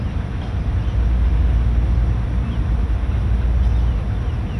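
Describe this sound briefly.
Wind buffeting the microphone: a steady, uneven low rumble.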